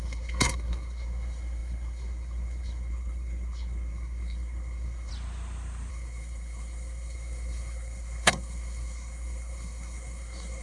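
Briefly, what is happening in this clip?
Nissan Silvia S13's engine idling, a steady low drone. There are a few sharp knocks over it.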